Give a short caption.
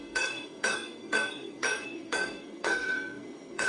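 Hand hammer forging a glowing bar of wootz crucible steel on an anvil.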